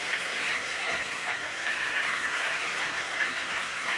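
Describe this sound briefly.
Märklin HO-scale model trains running on the layout's track: a steady rattle and hiss of small wheels and motors rolling over the rails.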